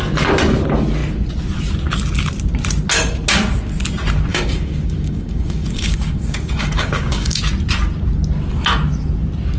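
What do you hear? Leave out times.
Barnacles being scraped and prised off a sea turtle's shell by hand: irregular clicks, scrapes and crunches, with a few sharper cracks as pieces break away.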